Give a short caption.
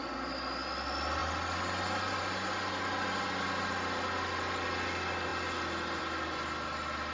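Massey Ferguson 265 tractor's four-cylinder Perkins diesel working hard under load while pulling a weight-transfer sled.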